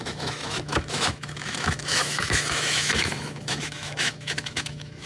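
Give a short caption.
A sheet of paper being folded in half and creased flat by hand against a wooden tabletop: rustling and rubbing with scattered small clicks.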